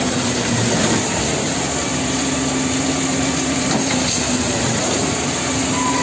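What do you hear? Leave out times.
Truck-mounted concrete pump running while it pumps concrete from its hopper.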